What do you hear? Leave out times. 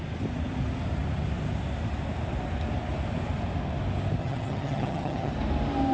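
V3A-93 articulated tram approaching and rolling past along its rails, a steady low rumble of wheels and running gear.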